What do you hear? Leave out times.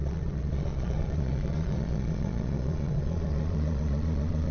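1994 Harley-Davidson Road King's 80-inch Evolution V-twin, breathing through a CV40 carburetor and a Screamin' Eagle 2-into-1 exhaust, idling steadily.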